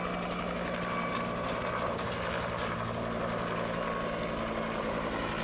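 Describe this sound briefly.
Loud rotor noise of a firefighting helicopter carrying a water bucket.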